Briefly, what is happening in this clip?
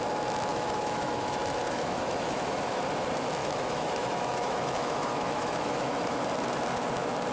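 Refrigeration plant engine-room machinery, compressors and motors, running continuously: a loud, even din with a steady mid-pitched whine in it.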